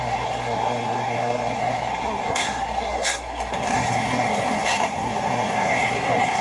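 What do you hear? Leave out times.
Belt grinder running with its motor humming steadily while the abrasive belt grinds a steel blank cut from an old scythe blade. The grinding rasp grows louder in several short spells as the steel is pressed onto the belt.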